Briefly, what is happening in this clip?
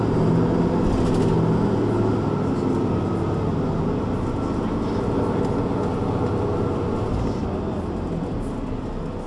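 Mercedes-Benz Citaro C2 G articulated bus under way, its engine running steadily with its note rising and falling as it drives, over a low rumble.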